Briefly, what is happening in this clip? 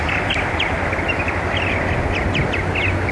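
Birds chirping: many short, quick calls, one after another, over a low steady hum.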